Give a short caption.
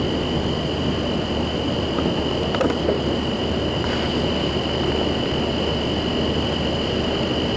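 Crickets chirring steadily, a continuous high-pitched trill over a low hiss.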